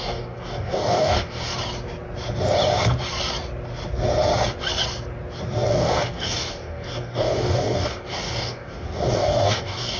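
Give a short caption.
Veritas miniature shooting plane riding its shooting board's track and shaving basswood.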